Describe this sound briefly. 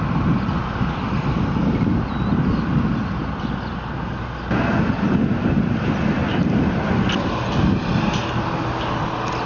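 Outdoor field ambience dominated by wind buffeting the microphone, an uneven low rumble.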